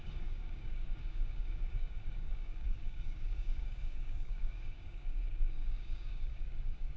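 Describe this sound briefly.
Wind buffeting the microphone of a bicycle-mounted action camera while riding, over a steady rush of tyre and street traffic noise.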